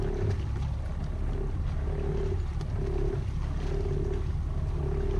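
Boat's engine running with a steady low rumble, water and wind noise over it, while a mid-pitched beep repeats about once a second, each beep about half a second long.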